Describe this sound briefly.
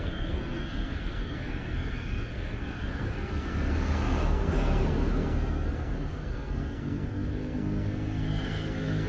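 City street traffic: a steady low rumble with several vehicles passing close by.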